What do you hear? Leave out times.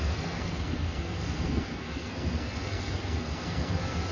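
Jet airliner engines running, a steady, loud low rumble.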